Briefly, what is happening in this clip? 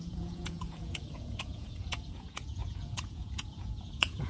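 Close-up chewing of firm mango flesh.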